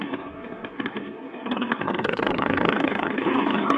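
Vehicle engine running hard, heard from inside a car's cabin, growing louder about two seconds in and then holding steady.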